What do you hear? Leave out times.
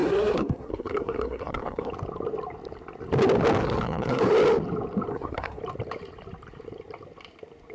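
Water heard through an underwater camera beside a boat hull.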